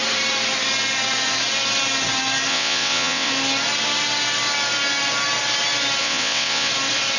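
Oscillating cast saw with its built-in dust vacuum running steadily, the blade pressed against and cutting through a fiberglass leg cast.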